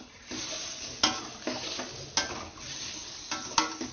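Onions and tomatoes sizzling in oil in a stainless steel kadai while a steel spoon stirs them, scraping and clinking sharply against the pan about three times over a steady frying hiss.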